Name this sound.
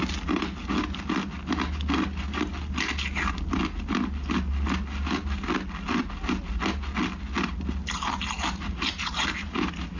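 ice chewing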